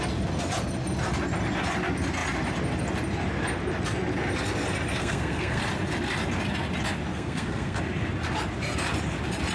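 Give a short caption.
Belgrano Cargas freight train wagons rolling past in a steady rumble, with the clickety-clack of the wheels striking the rail joints.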